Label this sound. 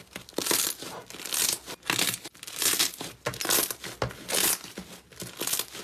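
slime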